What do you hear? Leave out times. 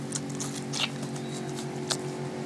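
Puppies suckling at their mother's teats: scattered small wet clicks and smacks, over a steady low hum.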